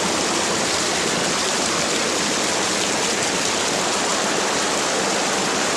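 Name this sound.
stream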